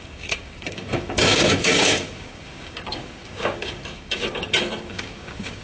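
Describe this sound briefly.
Scissors snipping cardboard in short irregular cuts, with the cardboard template rustling and being handled. A few louder knocks and rattles come in between.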